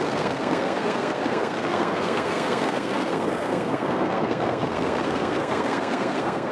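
Steady rushing noise of skiing fast downhill: wind buffeting the microphone mixed with skis sliding over groomed, packed snow.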